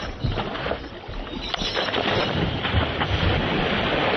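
Wind buffeting the microphone and water rushing past a small moving boat, a steady rushing noise that grows a little denser about two seconds in.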